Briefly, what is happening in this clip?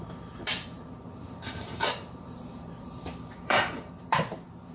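Knife blade knocking down onto a plastic cutting board as raw fish fillet is sliced into strips: about six sharp knocks at irregular intervals.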